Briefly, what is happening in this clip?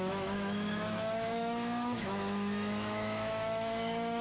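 Renault Clio Cup race car's four-cylinder engine heard from inside the cockpit at racing speed.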